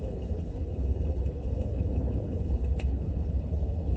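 Battery-powered ultrasonic rodent repeller clicking: a run of faint rapid ticks with a couple of sharper clicks, over a low steady rumble.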